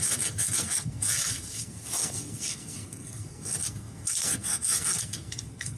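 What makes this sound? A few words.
hand saw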